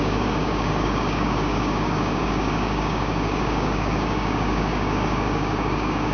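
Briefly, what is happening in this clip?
Tractor engine running steadily, driving a PTO-powered post hole digger as its auger bores down into the soil.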